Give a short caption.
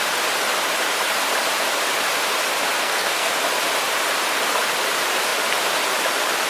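Cascade of a mountain stream pouring over rocks into a pool: a steady rush of falling water.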